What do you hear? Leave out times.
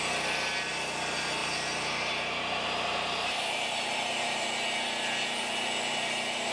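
Jobsite table saw running and ripping long boards, a steady cutting noise under load.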